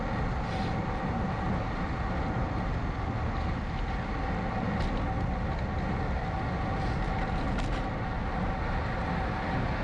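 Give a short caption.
Steady wind rush on a ride-mounted GoPro's microphone while riding at speed, with a steady whine from the moving vehicle underneath and a few faint ticks.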